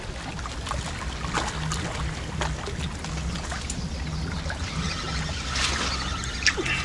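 Water lapping and trickling at a lakeshore under a steady low hum, with a few soft clicks and knocks scattered through and a small cluster of them near the end.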